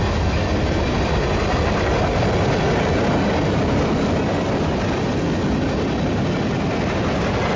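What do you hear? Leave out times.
Freight cars of a mixed manifest train, tank cars, boxcars and autoracks, rolling steadily past: a continuous rumble with the clatter of steel wheels on rail.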